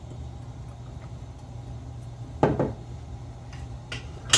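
Kitchen handling noises at a stovetop over a low steady hum: a short knock about two and a half seconds in and a brighter clatter near the end, typical of an oil bottle and pan being handled.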